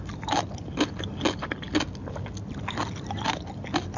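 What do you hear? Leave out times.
Close-miked chewing of crunchy pickled red radish (fukujinzuke).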